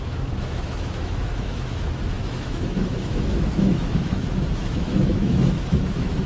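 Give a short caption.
Heavy rain on a semi truck's windshield and cab, heard from inside the cab over the steady low noise of the moving truck.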